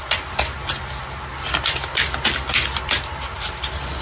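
Tarot deck being shuffled by hand: a run of quick, irregular card snaps and slaps, the loudest coming about two to three seconds in.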